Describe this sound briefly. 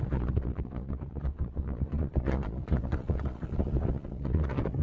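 Heavy wind buffeting on the microphone of a camera riding on a moving vehicle's roof, over a steady rumble of road and engine noise.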